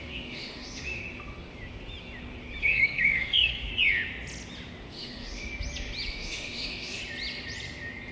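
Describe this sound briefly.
Songbirds singing: a continuous chorus of chirps and trills.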